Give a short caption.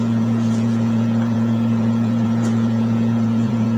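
A steady low hum with hiss, over which packing tape on a cardboard-wrapped box is picked at and peeled by hand, giving a few faint clicks and crinkles.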